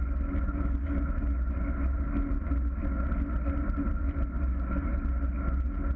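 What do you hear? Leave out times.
Steady wind rush buffeting the microphone of a camera carried at speed, heavy and low, with a constant rolling hum from wheels on asphalt underneath.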